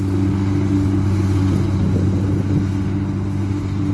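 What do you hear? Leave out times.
Kubota DC60 combine harvester's diesel engine running steadily under load while it cuts rice.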